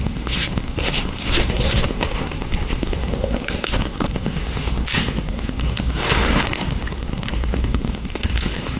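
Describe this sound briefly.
Handling noise from two small LED flashlights being held, knocked together and switched: scattered light clicks and knocks.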